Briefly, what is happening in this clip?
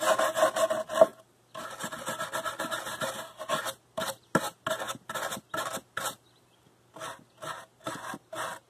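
Stiff bristle brush scrubbing loose char off a torch-burnt barn-wood chair back, with the grain, the wire-cleaning stage of a shou sugi ban finish.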